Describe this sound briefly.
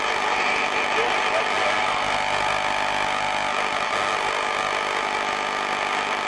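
CB radio receiver hissing with band static between transmissions, with several steady whistling tones and faint, wavering distant voices buried in the noise. The S-meter sits near S1: only weak DX signals are coming in.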